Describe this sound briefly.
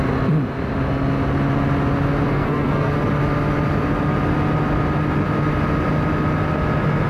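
Motorcycle engine running steadily under load on an uphill highway climb, its note rising slowly, with heavy wind rush over the microphone.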